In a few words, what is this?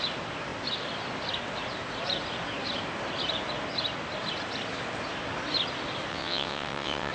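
bird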